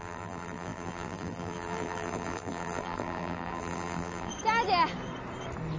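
An electric scooter approaching, heard as a steady noise that swells gradually. About four and a half seconds in comes a brief, wavering, voice-like call.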